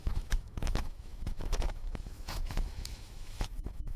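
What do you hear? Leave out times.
Clothes on hangers being handled close to the microphone: a run of scratchy rustles and clicks.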